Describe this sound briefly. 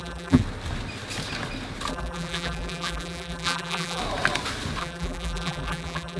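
Hands mixing a dry stuffing of breadcrumbs, chopped spinach and bacon in a tray.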